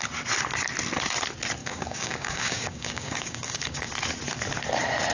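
Origami paper rustling and crinkling as it is handled and folded, with irregular crisp crackles throughout.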